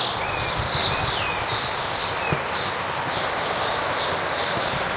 ambient chicharras crickets fire-crackers pines field-recording ambience ambient mediterranean summer nature ambiance birds wind windy trees field-recording countryside mediterranean road
Sound hunter from Valencia, Spain